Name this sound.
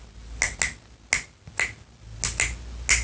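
finger snap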